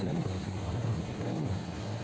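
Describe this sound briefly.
Heavy rain drumming on a car's roof and windshield, heard from inside the cabin as a steady wash of noise with many small knocks.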